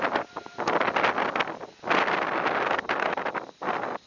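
Wind buffeting the microphone in gusts: loud rushing surges about a second long, broken by brief lulls.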